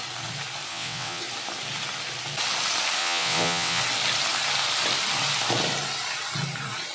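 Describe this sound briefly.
Chopped tomato sizzling in hot ghee in a kadhai with fried potato and peanuts, stirred in with a spatula.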